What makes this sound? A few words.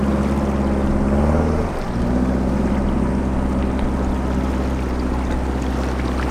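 vehicle engine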